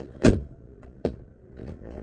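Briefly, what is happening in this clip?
A string of sharp knocks and clicks inside a parked car, about seven of them spread unevenly, over a steady low rumble.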